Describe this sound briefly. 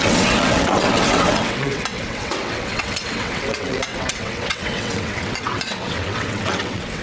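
Kitchen cooking sounds.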